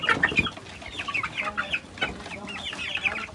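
A flock of young chickens chirping and clucking all at once as they crowd in to feed, with a few short knocks among them.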